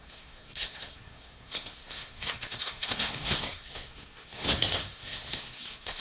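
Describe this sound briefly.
Hands opening a cardboard shipping box.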